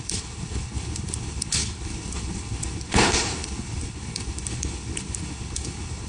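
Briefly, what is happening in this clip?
Wood fire crackling in a fireplace: scattered sharp pops over a low steady rumble.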